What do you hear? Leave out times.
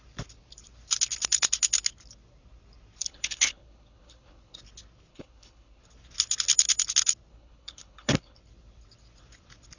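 Black plastic RC truck kit parts and a ladder-frame rail being handled and fitted together: single sharp knocks as pieces are set down or tapped, and five short bursts of rapid clicking and rattling.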